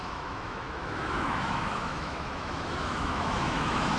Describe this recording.
narrow Autobahn underpass, a group of cyclists stop in order to let pedestrians walk through. Sound of passing-by cars, (Sony PCM D50)